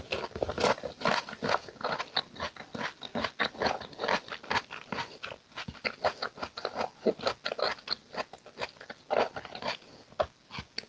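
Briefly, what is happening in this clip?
Close-miked chewing of a piece of soft fruit.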